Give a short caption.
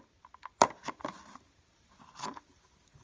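Hard clear-plastic EarPods case being handled and pried open: irregular sharp plastic clicks and taps, a dozen or so louder ones among quieter handling.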